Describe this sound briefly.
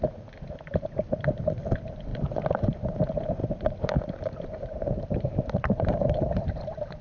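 Muffled underwater sound picked up by a submerged camera.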